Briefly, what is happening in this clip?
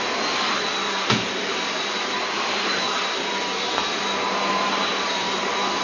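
Hot-air blow-dry brush running steadily: a rushing blower with a high motor whine that wavers slightly in pitch.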